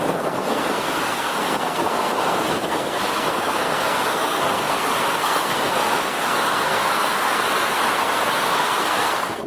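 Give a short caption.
Steady, loud rushing roar of an ice avalanche, ice and snow breaking off a hanging glacier and pouring down a rock cliff.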